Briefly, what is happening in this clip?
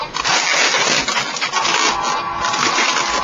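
Twisted latex balloons rubbing and squeaking against each other and the hand as a finished balloon motorcycle is handled: scratchy, crackling rubber noise.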